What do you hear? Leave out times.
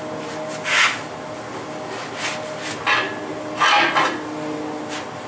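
Paper towel wiping down a bare V8 engine block on an engine stand: a few short scraping rubs and knocks.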